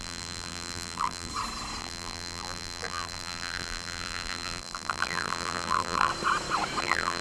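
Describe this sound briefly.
Ducks quacking: a few scattered short calls.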